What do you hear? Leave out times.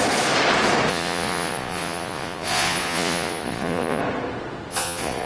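An 8-foot sheet of 24-gauge metal being handled on a Cidan K25-30 folder: repeated thumps and knocks, with longer rattling swells of noise as the thin sheet flexes. A few short steady whines come now and then.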